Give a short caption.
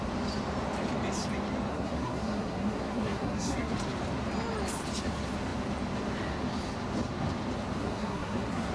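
Steady engine hum and road noise inside a bus cruising on a motorway, with a few brief clicks and rattles from the cabin.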